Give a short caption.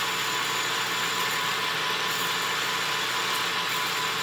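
Small metal lathe running steadily, its motor and gearing humming and whining, while a parting tool is fed slowly into the spinning bar stock by the cross-slide handwheel to cut the part off.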